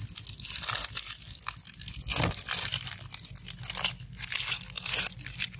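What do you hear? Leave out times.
Chocolate-bar wrappers crinkling and tearing as KitKat bars are unwrapped by hand, an irregular run of crackles throughout.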